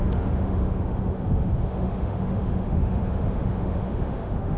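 Wind buffeting the microphone over the river, with the boat's motor humming steadily underneath.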